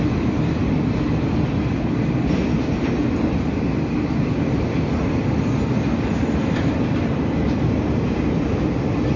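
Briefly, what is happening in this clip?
Train running steadily over a steel truss bridge, heard from aboard: a continuous rumble of wheels on rails with a few faint clicks.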